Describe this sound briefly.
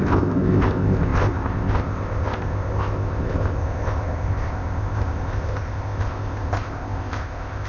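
Steady rumble of road traffic going by, swelling and fading as vehicles pass.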